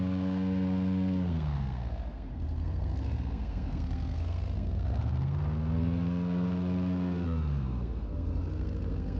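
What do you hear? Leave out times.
Airboat's engine and rear air propeller running at full throttle, a loud steady drone, straining to drag the swamped hull off the bank.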